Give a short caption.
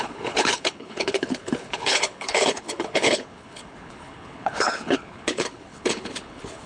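Nested metal camping pots and lids clinking, knocking and scraping against each other as the stacked billy-can cookset is taken apart piece by piece. The sound comes in clusters of sharp clanks.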